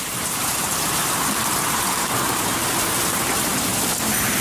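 Water sheeting down a wall fountain: a steady rushing splash that fades in over the first second, with a low rumble underneath.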